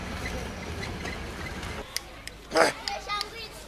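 A car passing on a road, heard as a steady outdoor rumble with a low hum, which stops abruptly about halfway through. Then a click and a man's short, loud spoken bursts follow.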